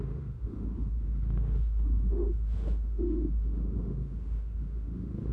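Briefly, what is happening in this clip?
Long-haired cat purring steadily while being stroked.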